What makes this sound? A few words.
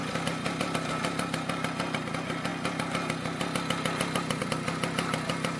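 moped engine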